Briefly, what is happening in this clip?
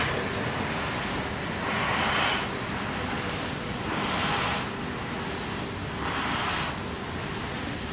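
Narrow-gauge 2-10-2 tank steam locomotive of the HSB class 99.72 moving off slowly with its cylinder drain cocks open.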